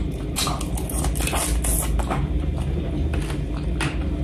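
Boiled crawfish being eaten by hand close to the microphone: scattered short clicks and crackles as the shells are sucked on and pulled apart.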